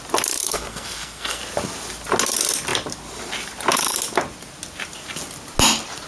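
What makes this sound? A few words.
torque wrench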